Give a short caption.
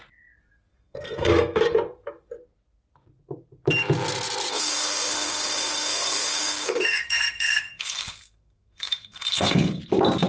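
Metal parts of a restored tool clinking and clanking as they are handled and fitted.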